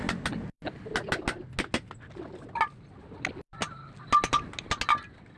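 Rapid hammer blows on a steel punch driving it through tyre rubber to cut out a bushing, several strikes a second. Some blows land with a clinking metallic ring off the steel wheel used as an anvil.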